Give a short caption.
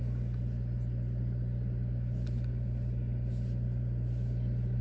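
A steady low mechanical hum.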